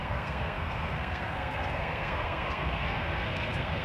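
Jet engines of an Airbus A320 running at low power as the airliner rolls slowly along the runway: a steady, distant rush that builds slightly.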